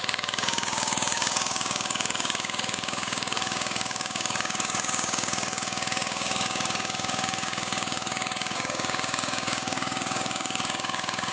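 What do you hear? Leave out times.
VST Shakti 130 DI power tiller's single-cylinder diesel engine running steadily under load while it tills between crop rows.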